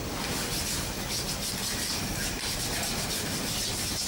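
Hands rubbing together to work in hand cleanser: a rapid run of short, hissy rubbing strokes that starts about half a second in.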